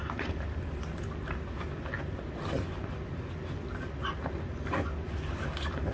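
Dachshund gnawing a lamb backbone treat: scattered small crunches and clicks of teeth on bone at irregular intervals, over a low steady hum.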